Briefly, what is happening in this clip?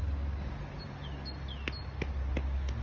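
Outdoor ambience.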